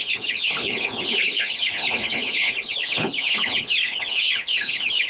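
A flock of young Silkie chicks peeping constantly: many short, high, falling peeps overlapping one another without a break.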